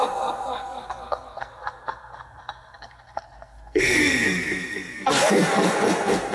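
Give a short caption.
A man's voice making sounds without words.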